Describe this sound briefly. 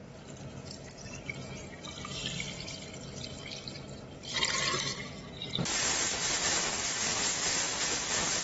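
Water running into a pot holding kelp and shiitake, as stock is started.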